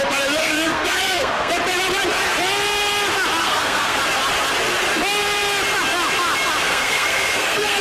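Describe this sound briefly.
Broadcast football match sound: a stadium crowd's continuous din under an excited commentator's voice calling the play.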